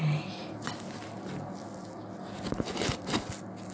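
Smartphone being handled and turned by hand right at its microphone: rubbing from fingers on the phone and a few sharp taps and knocks. The knocks cluster near the end, over a steady low hum.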